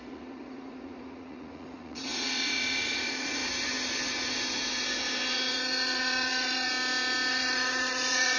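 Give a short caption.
Amplified noise from an experimental live sound performance with objects.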